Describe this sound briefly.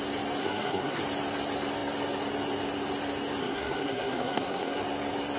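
Milking machine vacuum pump running with a steady hum while transparent-can units milk cows.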